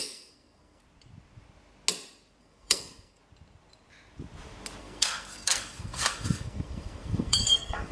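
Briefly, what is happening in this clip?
Hand hammer striking a hot-cut chisel held on a red-hot steel bar on the anvil, splitting the bar's end.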